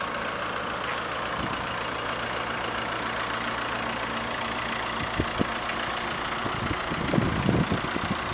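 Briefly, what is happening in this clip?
Volkswagen Transporter T4's 1.9-litre turbodiesel idling steadily.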